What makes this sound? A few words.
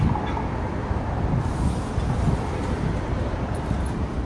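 traffic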